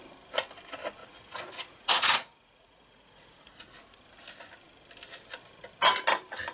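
Metal clinking as a small wrench loosens the oil drain plug of a 1970 Briggs & Stratton 2 hp engine. A sharp, ringing clatter comes a little over one and a half seconds in as the wrench is set down on the metal bench top, and a few more quick clinks follow near the end as the plug is handled over an enamel bowl.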